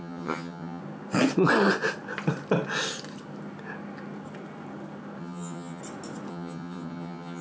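Table knife and wooden fork cutting into a bacon-wrapped whole Camembert in a small cast-iron skillet, the blade scraping and clinking against the iron pan, loudest from about one to three seconds in.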